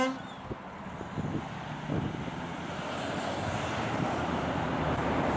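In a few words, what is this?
vehicle horn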